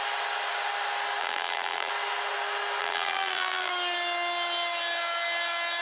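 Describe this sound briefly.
Electric router with a half-inch mortising bit running at full speed and cutting away wood. Its whine drops in pitch each time the bit bites into the wood and rises again as it eases off, several times over.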